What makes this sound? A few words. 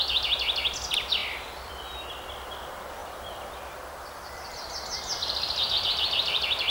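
songbird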